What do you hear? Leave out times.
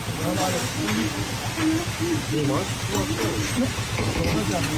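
Indistinct background talk, quieter than the speech around it, over a steady low hum.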